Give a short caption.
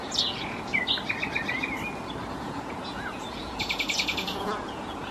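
Birds chirping in short, scattered notes.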